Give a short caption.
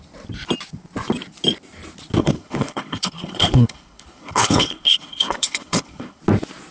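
Steel drill press parts clinking, knocking and scraping as they are handled and set down on a wooden bench: the coiled quill return spring, its housing and the spindle.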